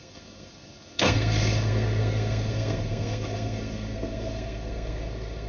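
A sudden sharp knock about half a second in, then a steady low mechanical hum that slowly fades.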